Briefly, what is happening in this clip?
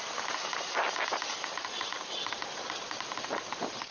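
Wind rushing and buffeting over the microphone of a camera on a moving motorbike, in irregular gusts.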